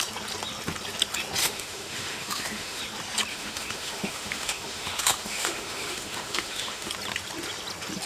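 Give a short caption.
People chewing and lip-smacking as they eat grilled chicken by hand, with irregular wet clicks.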